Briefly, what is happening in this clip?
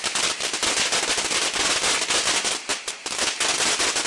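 Pink Diamonds ground fountain firework crackling rapidly and loudly.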